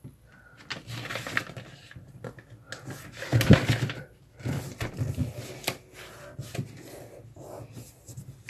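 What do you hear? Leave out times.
A sheet of origami paper being folded and creased by hand.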